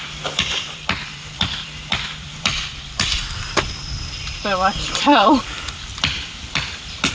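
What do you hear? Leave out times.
Hammer striking the top of a wooden stake, driving it into soft dirt.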